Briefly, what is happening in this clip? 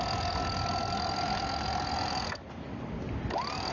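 Electric sheet winch on a Jeanneau 449 whining as it winds in the mainsheet, run in spurts.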